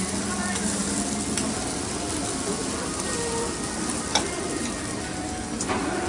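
Mini pancakes (poffertjes) sizzling steadily in a dimpled griddle pan as they are turned with a thin skewer. A few light clicks about four and a half seconds in, and a louder burst of noise near the end.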